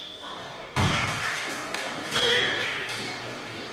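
A basketball bouncing a few times on a hardwood gym floor, each bounce echoing through the gym, with faint voices behind. A high steady tone fades out in the first second.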